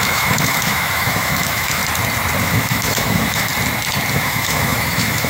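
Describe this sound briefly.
Wood fire in a metal fire pit crackling faintly, with scattered irregular pops.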